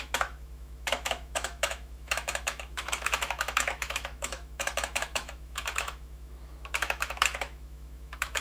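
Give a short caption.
Typing on a computer keyboard: rapid runs of key clicks in bursts, with brief pauses between them, over a faint steady low hum.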